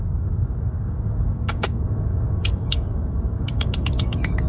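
Wind rumbling on the microphone, with a scatter of short sharp clicks: a few at first, then a quick run of them in the last second or so.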